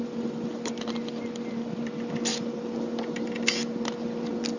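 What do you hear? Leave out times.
Scattered clicks and clacks of a cordless drill-driver and plastic engine parts being handled as the fuel tank, top cover and carburetor come off a Briggs & Stratton push-mower engine, over a steady low hum.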